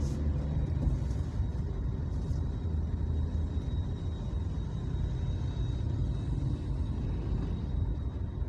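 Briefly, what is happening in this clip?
Steady low rumble of a vehicle driving along a city street in traffic: engine and road noise.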